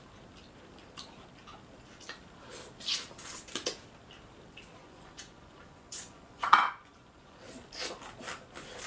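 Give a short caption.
A person eating Dungeness crab and corn from a seafood boil: irregular chewing, smacking and crackling as shell and meat are picked and bitten, with scattered sharp knocks.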